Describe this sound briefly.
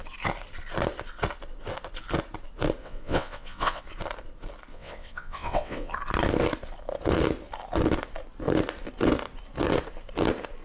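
Hard clear ice being bitten and chewed close to the microphone: a fast, dense run of sharp crunches as the ice breaks between the teeth.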